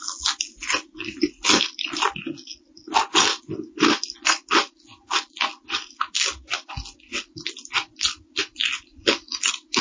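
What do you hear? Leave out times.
Close-miked biting and chewing of a flaky cream-filled croissant: irregular crisp crackles of the pastry with each bite and chew.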